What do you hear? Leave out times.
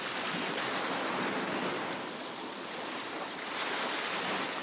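Waves washing onto a coral reef shore.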